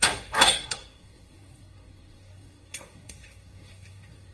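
Steel parts of a hydraulic cylinder and the Roller Tamer tool holding it clattering and scraping against each other as they are handled: a few quick scrapes in the first second, then a few light clicks about three seconds in.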